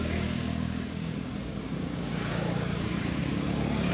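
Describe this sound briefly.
A motor vehicle's engine running, its low hum shifting in pitch.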